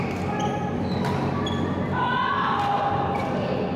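Badminton rackets striking shuttlecocks, a handful of sharp hits, against the echoing clatter of play on several courts. About two seconds in, a louder high squeal rises over it for about a second.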